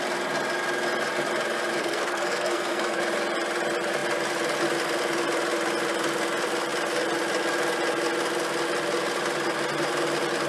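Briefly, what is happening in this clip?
Domestic sewing machine on a quilting frame running steadily, free-motion stitching a stipple pattern.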